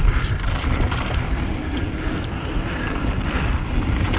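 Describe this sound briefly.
Mountain bike ridden over rocky dirt singletrack: a steady low rumble of tyres on dirt and stones, with frequent clicks, knocks and rattles from the bike jolting over rocks.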